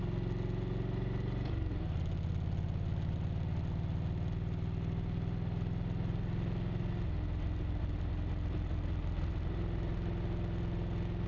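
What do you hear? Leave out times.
1998 Harley-Davidson Road Glide's V-twin engine running under way on the road. The engine note steps up and down in pitch several times as the rider changes speed.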